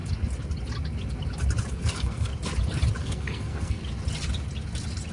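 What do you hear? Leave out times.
Water trickling and lapping, with many small splashy ticks over a low, uneven rumble.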